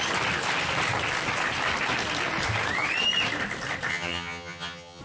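Audience applauding, the clapping fading out about four and a half seconds in. A brief whistle rises and falls near the middle.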